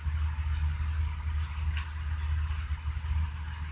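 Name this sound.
rumble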